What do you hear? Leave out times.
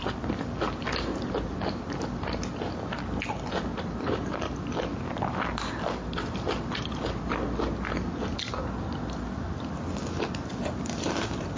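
Close-miked eating sounds: many quick crunching bites and chewing of crispy fried chicken, heard over and over.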